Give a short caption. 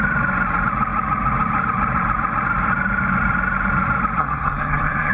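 Motorcycle engine running under way, heard from a camera mounted on the bike with a steady rumble of wind and road noise.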